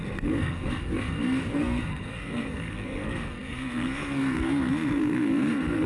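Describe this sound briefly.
KTM motocross bike's engine heard from on board, revving up and falling back again and again as the rider accelerates, shifts and eases off around the track.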